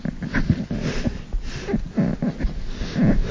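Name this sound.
footsteps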